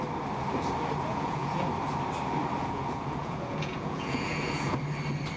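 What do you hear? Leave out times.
Passenger train running at speed, heard from inside the carriage: a steady rolling rumble with a low hum.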